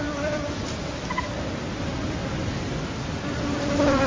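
Flying insects buzzing with a steady, wavering drone that swells near the end, with a short chirp a little over a second in.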